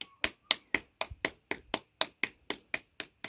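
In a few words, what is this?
taps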